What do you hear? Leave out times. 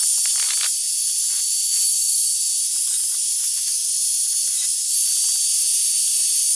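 Continuous abrasive scrubbing on metal as loose paint and rust are knocked off reel mower parts.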